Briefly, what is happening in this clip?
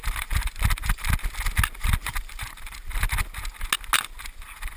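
Mountain bike riding fast down a rough forest singletrack: a steady low rumble of tyres and wind with frequent sharp clatters and knocks as the bike rattles over roots and stones.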